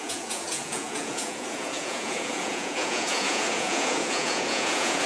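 New York City subway train running on the rails, its wheels clicking over rail joints about four times a second. About three seconds in, the clicks give way to a louder, steady rumble.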